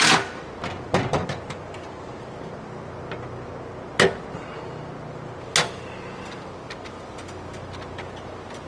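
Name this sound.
power drill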